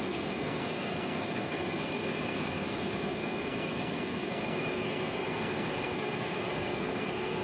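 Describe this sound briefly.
Steady, unbroken machine hum with a constant high whine over it.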